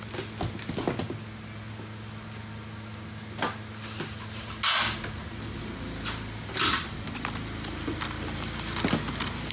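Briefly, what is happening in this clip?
IV cannula packets being handled in their cardboard box: a scatter of brief rustles and clicks of paper-and-plastic packaging.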